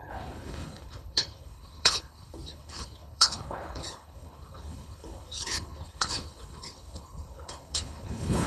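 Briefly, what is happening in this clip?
Steel ladle stirring in an iron kadhai, with several sharp metal clinks.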